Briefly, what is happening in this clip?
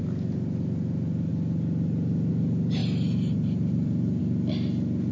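Steady low mechanical hum of several even tones, like a running motor.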